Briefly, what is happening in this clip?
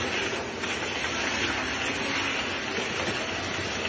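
Two-shaft tyre shredder running under load, its counter-rotating cutter shafts tearing a tyre into chips with a loud, steady grinding clatter and rumble.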